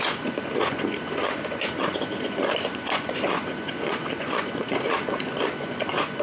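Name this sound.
chewing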